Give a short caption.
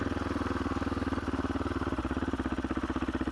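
CCM 604e supermoto's single-cylinder four-stroke engine running steadily while the bike is ridden at low speed.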